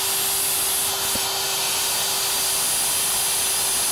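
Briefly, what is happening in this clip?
CNC router spindle running with a steady whine while a dovetail bit cuts a mahogany drawer-box tail board.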